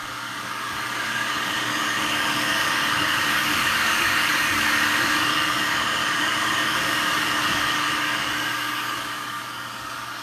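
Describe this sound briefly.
Anycubic i3 Mega 3D printer running a print: its stepper motors whine in several steady tones over the hiss of its cooling fans.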